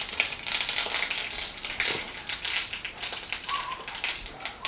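Mustard seeds popping and crackling in hot coconut oil as they splutter for a tempering. It is a dense run of sharp pops that thins out after about two seconds.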